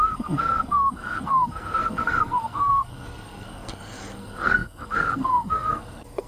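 A person whistling a short tune: two phrases of clear, slightly sliding notes with a pause of about a second and a half between them.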